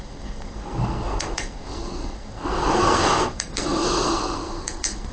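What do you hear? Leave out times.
Small push buttons on an Aspire Rhea X box-mod e-cigarette clicking, irregular sharp clicks, sometimes in pairs or quick runs, as its settings menu is stepped through.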